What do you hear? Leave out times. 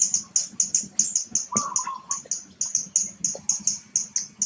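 Background birds calling.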